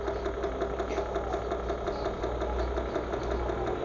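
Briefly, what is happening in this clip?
Small electric motor of a rotating display turntable running steadily, with a fast, regular knocking pulse and a steady hum.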